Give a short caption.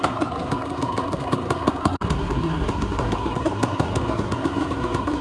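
KTM EXC 200 enduro's 200 cc two-stroke engine idling steadily through its long silencer.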